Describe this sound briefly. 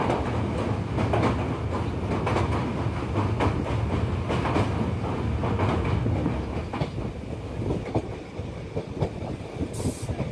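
Train running at speed, heard from an open carriage window: wheels clattering over the rails with a steady rumble.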